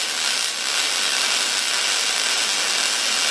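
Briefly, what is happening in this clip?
Gas-shielded MIG welding arc from a Vulcan 220 welder, running steadily as a continuous bead is laid on thin steel square tubing.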